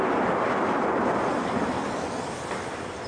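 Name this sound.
explosion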